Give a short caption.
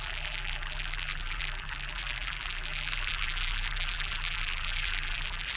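Steady loud rushing hiss of air noise in a ferry's enclosed vehicle deck.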